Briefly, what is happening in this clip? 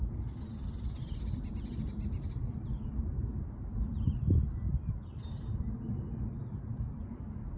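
Wild birds calling and singing, in short repeated phrases, over a steady low rumble.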